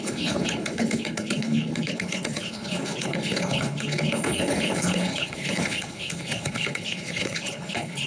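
Hand carving chisel paring wood: a run of rapid, irregular crisp clicks and crackles as the blade shears through the grain, with one louder snap near the end.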